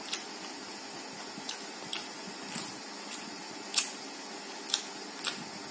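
Eating sounds: chewing with the mouth closed, giving soft wet clicks that come irregularly, about one a second, over a steady background hiss.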